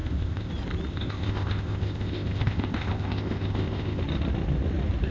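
Steady low outdoor rumble, with a couple of faint high bird calls about a second in.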